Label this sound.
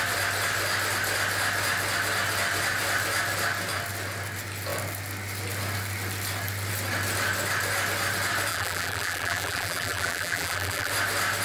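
machinery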